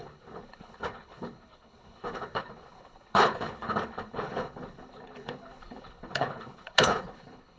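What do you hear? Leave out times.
Bolt cutters biting into a refrigerant compressor's metal case, crunching and creaking as the jaws close, with a sharp crack each time a piece of the case snaps off; four cracks stand out as the loudest.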